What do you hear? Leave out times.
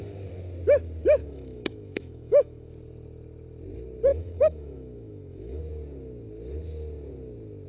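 Snowmobile engine running at low speed along a trail, its pitch drifting up and down.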